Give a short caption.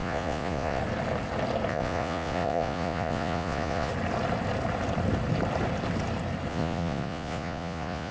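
Steady road and wind noise inside a slowly moving car, with a few short clicks.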